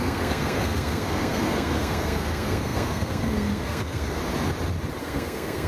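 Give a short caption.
Wind buffeting a phone's microphone: a loud, uneven rushing noise, heaviest in the low end.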